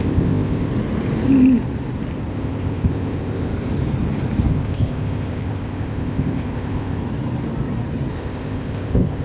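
City street ambience: a steady low rumble of traffic on the adjacent road, with wind on the microphone and faint voices of passers-by. A short, louder sound comes about a second in.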